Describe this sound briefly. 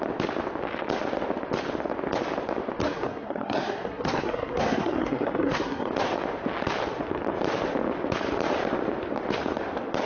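Weco Highlander 53-shot, 25 mm fan firework battery firing.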